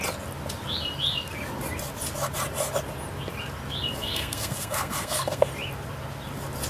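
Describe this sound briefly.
A large kitchen knife slicing through singed pork and tapping on a wooden chopping board: quiet scattered cuts.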